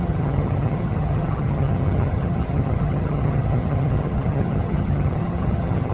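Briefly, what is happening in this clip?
Steady low engine rumble of idling vehicles heard from inside a stopped car's cabin.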